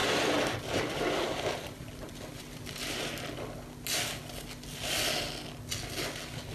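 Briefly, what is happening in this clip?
Soap-soaked sponges squeezed and scrunched by hand in sudsy water.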